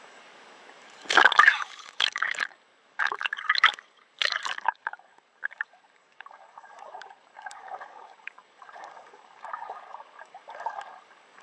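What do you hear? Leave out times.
Water splashing and sloshing: a steady hiss.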